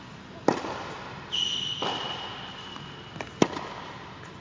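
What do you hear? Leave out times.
Tennis rally on an indoor hard court.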